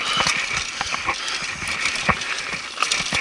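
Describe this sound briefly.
Mountain bike rolling over a bumpy dirt trail: irregular clicks and knocks of the bike rattling over the ground, over a steady hiss of wind and tyre noise.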